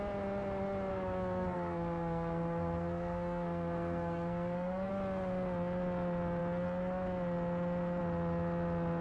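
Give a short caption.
Two-stroke chainsaw held at full throttle while cutting stumps down into sand, which is wearing and dulling the chain.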